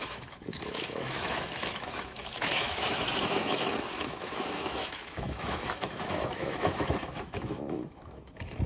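Plastic cereal-bag liner crinkling and rustling as dry cereal is shaken out of it into a bowl, then a cardboard cereal box being handled, the noise dropping off about eight seconds in.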